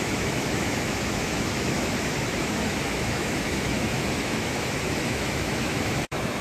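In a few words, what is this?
stream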